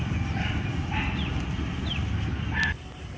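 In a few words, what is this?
bird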